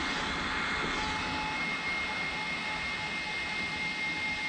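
Arrma Kraton EXB RC truck's brushless motor and tyres running at a distance on a 6S speed pass: a steady whirring hiss with a thin, steady high whine.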